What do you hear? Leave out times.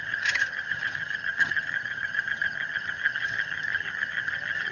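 Night chorus of calling animals: a steady, high-pitched call pulsing rapidly and evenly throughout.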